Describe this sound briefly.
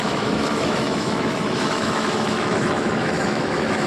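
Agusta A109 helicopter flying low overhead: rotor and twin turbine engines running, with a steady high turbine whine.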